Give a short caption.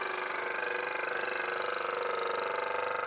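Keiser KT17999 crack-injection pump running steadily as it circulates oil.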